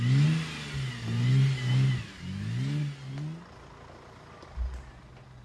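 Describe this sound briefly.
Holden Rodeo ute's engine revving hard in about five rising-and-falling surges as its wheels spin in wet grass and mud.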